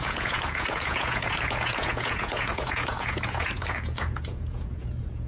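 Audience applauding, dying away about four seconds in.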